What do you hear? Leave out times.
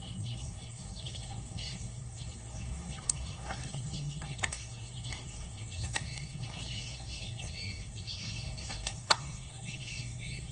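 Scattered sharp clicks and cracks of a knife cutting and prying open a mud crab's shell on a wooden board. A steady high whine and a low hum run underneath.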